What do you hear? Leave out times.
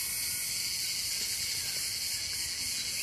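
Forest insect chorus: a dense, steady, high-pitched drone.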